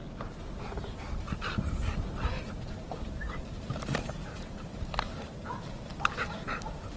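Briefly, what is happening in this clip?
A dog making short sounds during ball play, over a low steady rumble with scattered sharp knocks.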